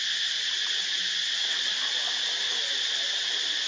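Steady, high-pitched drone of insects calling in chorus.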